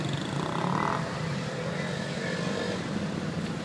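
Engines of slow-moving classic cars and marshals' motorcycles running steadily at low speed, with a short higher-pitched sound about a second in.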